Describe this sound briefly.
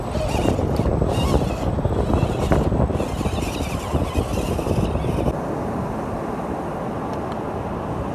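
Radio-controlled scale rock crawler working over boulders: electric drivetrain whirring, with clicks and rattles of tyres and chassis on rock.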